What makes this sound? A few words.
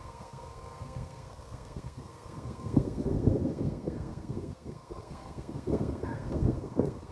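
wind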